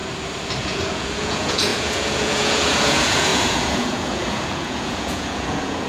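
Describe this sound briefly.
A passing vehicle.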